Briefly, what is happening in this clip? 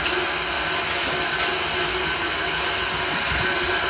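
KitchenAid Artisan stand mixer running at a steady speed, its paddle beating cold cubed butter into flour, sugar and ground almond.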